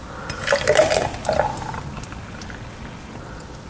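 Thick blended fruit smoothie poured from a blender jug into a glass jar. A few short glugs and splashes come in the first second and a half, then only a faint pour.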